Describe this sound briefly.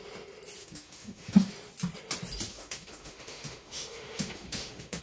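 A dog sniffing around as it searches, with scattered light clicks of its claws on a hardwood floor.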